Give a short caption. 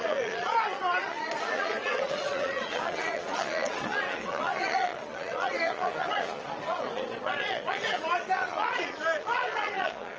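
Many voices talking and shouting over one another without a break: spectators at ringside.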